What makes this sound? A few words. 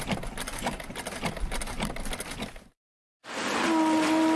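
sewing machine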